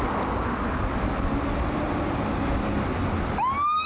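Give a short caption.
Fire engine siren, a MAN TG rescue pump's, first in a fast yelp.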